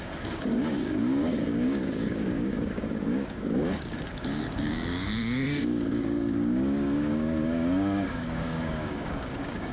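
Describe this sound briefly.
Off-road dirt bike engine revving up and down as the throttle opens and closes along the trail, rising and falling in pitch again and again with short drops between.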